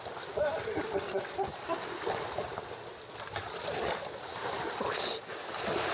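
A dog jumping into shallow sea water, with a brief splash near the end, over a steady wash of water.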